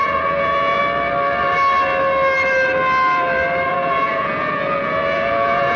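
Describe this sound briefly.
Police siren wailing continuously at a high, held pitch that wavers slowly up and down, as a police car speeds through city streets.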